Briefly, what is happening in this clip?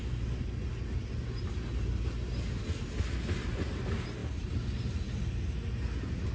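Freight train of refrigerated boxcars and covered hoppers rolling past close by.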